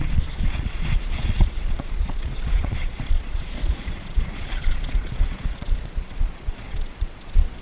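Spinning reel being cranked close to the microphone during a lure retrieve, with irregular low knocks and rubbing from the reel and the angler's arm moving against the body-worn camera.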